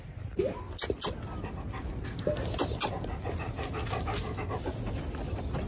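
A Bhote Kukur dog panting softly. Two pairs of sharp clicks stand out above it, one about a second in and one near three seconds in.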